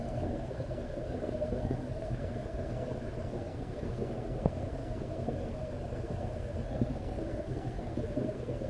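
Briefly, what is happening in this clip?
Steady, muffled underwater rumble and churn of pond water, heard through the camera's waterproof housing, with a few faint ticks.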